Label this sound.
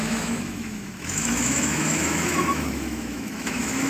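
truck engine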